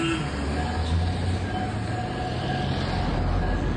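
Low, steady engine rumble of cars driving past close by on a road, growing a little louder near the end.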